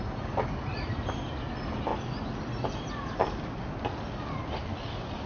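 High-heeled shoes clicking on a paved path, one sharp step about every three quarters of a second, the loudest about halfway through as the walker comes close. Birds chirp and call in the background.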